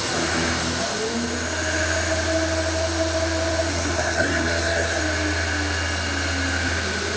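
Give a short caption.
Intermac Master 45 five-axis CNC stone work centre machining a stone vase under a coolant water spray: a steady machine hum and hiss, with several whining tones that slowly rise and fall in pitch.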